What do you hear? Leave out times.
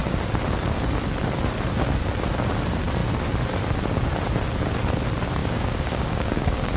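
Steady hiss with a low rumble from an old film soundtrack, with no distinct blast.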